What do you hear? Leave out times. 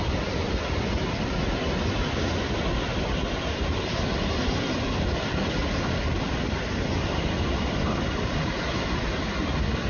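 Sea surf washing and breaking on a sandy beach, with wind rumbling on the microphone.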